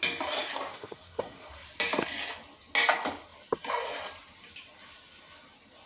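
Metal spoon scraping and clinking against a large cooking pot as chicken is stirred. It comes in four or five short bursts with a sharp clink about three and a half seconds in, then dies down.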